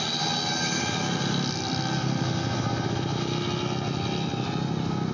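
Several racing automatic scooters of a 130cc class running at high revs around the course, their engines whining together steadily.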